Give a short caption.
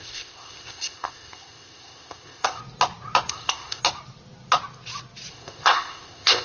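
Hatchet chopping firewood into kindling on a wooden chopping block: about eighteen sharp chops and knocks in groups.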